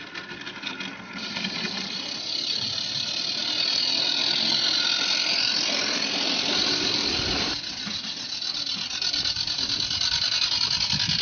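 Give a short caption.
Garden-railway model trains running on the track.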